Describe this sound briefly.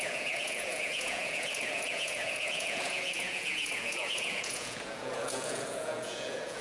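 Gym interval timer beeping a start countdown: three short beeps and a long one.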